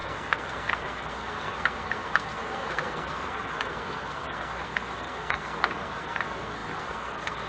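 Steady rain hiss with irregular sharp ticks of single drops striking a glass window pane, about a dozen scattered through.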